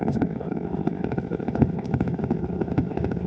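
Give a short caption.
55cc two-stroke petrol engine of a large radio-controlled model plane running steadily on the ground, a fast, even buzz with no change in speed.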